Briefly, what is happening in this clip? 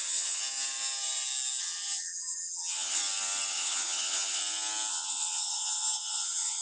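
Jeweler's high-speed rotary handpiece with a diamond cutting bit grinding through a metal ring worn on a finger. It gives a steady high-pitched whine over a hissing grind, and the motor's pitch dips and recovers several times as the bit bites into the metal.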